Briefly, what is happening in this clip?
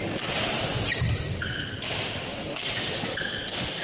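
A badminton rally in an indoor hall.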